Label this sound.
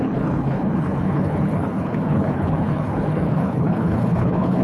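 bus engine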